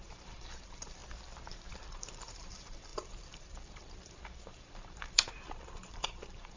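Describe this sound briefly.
A person eating spicy cold noodles close to the microphone: chewing and slurping mouthfuls of noodles.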